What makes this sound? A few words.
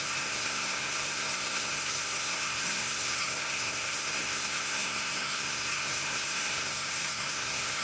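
motor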